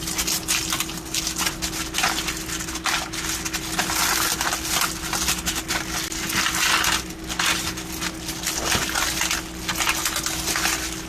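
Gloved hand rubbing and turning wet pieces of Spanish mackerel fillet on baking paper: irregular crinkling and rustling of the plastic glove and paper, with soft wet handling sounds of the fish.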